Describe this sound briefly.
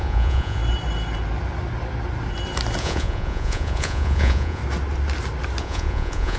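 Clear plastic packaging of a bedsheet rustling and crinkling as it is handled, unzipped and the folded sheet pulled out, with scattered sharp crackles over a steady low rumble.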